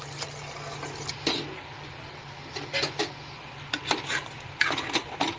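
Steel ladle knocking and scraping in a metal cooking pot as boiled mutton is tipped in and stirred through thick korma masala: irregular clinks over a steady low hum.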